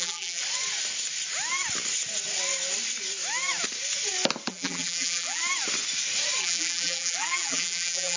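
Small battery toy robot that will not stop running: a steady high whir with a rising-and-falling chirp about once a second. A few sharp clicks come about halfway through.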